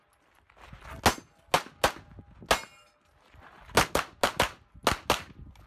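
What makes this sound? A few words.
gunshots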